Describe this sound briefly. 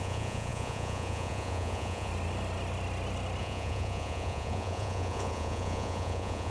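Triumph Tiger 800's three-cylinder engine running steadily at low revs, the pitch unchanging throughout.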